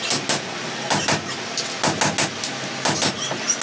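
Hand hammer chipping at the concrete edge of a hollow-block wall opening: sharp strikes, often in quick pairs, a few a second.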